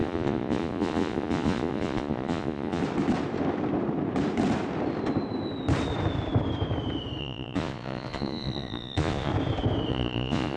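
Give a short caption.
Aerial fireworks display: a dense run of shell bursts and bangs throughout.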